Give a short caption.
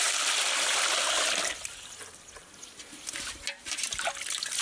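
Water poured from a bucket into a metal pot.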